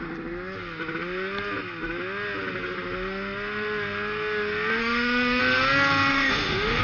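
Turbocharged Polaris RMK snowmobile's two-stroke engine running under throttle as the sled moves over snow. Its pitch wavers, then climbs and gets louder from about four and a half seconds in, and dips briefly near the end as the throttle comes off.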